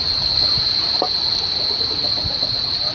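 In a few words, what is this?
cleaver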